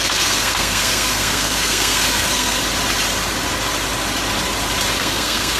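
Tilapia fillets frying in a pan, with a steady, even sizzle.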